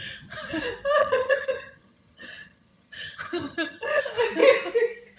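A person laughing in bouts, stopping about two seconds in and starting again about a second later.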